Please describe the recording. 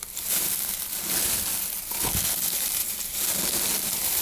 Sound effects > Other
recorded on a Zoom H2n